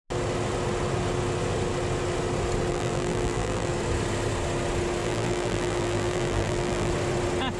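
The 1.4L turbocharged Ecotec four-cylinder of a Buick Encore idling steadily at about 1,000 RPM with a steady tone. It cuts in abruptly just after the start. The engine is running lean with misfire codes, which the mechanic puts down to an air/fuel fault, not an ignition misfire.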